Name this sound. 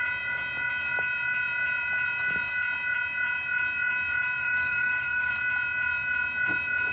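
train horn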